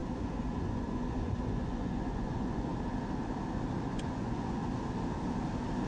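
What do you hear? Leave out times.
TEP70BS diesel locomotive's V16 diesel engine running as the locomotive rolls slowly toward the listener in shunting mode.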